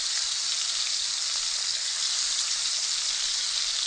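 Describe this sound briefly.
Cornstarch-coated prawns frying in hot oil in a pan, sizzling steadily.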